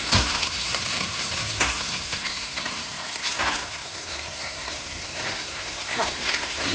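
Whole fish sizzling as it pan-fries in hot oil in a nonstick frying pan, with a few sharp knocks as the pan is moved on the hob.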